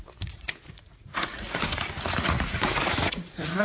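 Paper rustling and crinkling as printed tickets are picked up and handled, dense and crackly for about two seconds in the middle.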